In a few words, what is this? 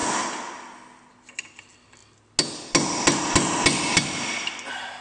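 hammer and chisel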